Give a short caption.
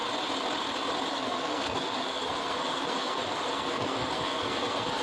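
Electric boat winch, powered from a car battery, running steadily as it lowers a heavy hard top on straps.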